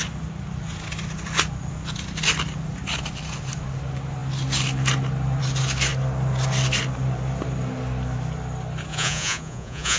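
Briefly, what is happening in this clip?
A hand scraper raking young coconut flesh out of the shell half in short, irregular strokes.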